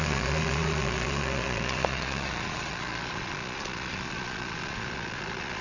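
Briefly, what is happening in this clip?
Reform Mounty tractor's diesel engine running steadily under load while it drives a SIP Opticut disc mower through the grass.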